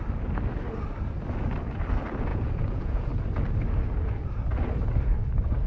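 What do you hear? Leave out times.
Mountain bike riding fast down a trail, heard from a helmet-mounted camera: wind rushing over the microphone and the rumble of the tyres on the ground, with frequent small rattles and knocks from the bike.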